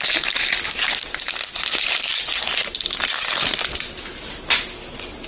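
Foil Pokémon booster pack wrapper crinkling and tearing as it is opened; the crackling dies down about three and a half seconds in.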